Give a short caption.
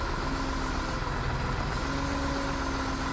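Rollback tow truck's engine running with its hydraulic winch pulling a car up the tilted bed, a whining tone over it that wavers in pitch.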